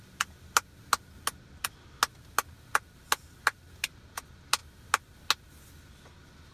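A run of about sixteen sharp, evenly spaced clicks, roughly three a second, stopping about five and a half seconds in, over a steady low rumble.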